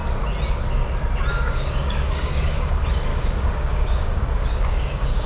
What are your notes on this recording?
ambience at Moorlinse pond, place revisited on a warm spring evening, (Sony PCM D50, DPA 4060)